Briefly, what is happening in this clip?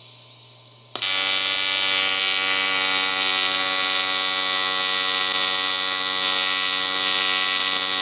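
AC TIG welding arc on aluminum.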